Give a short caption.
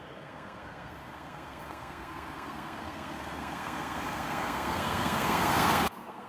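A motor vehicle, an SUV, coming up the road.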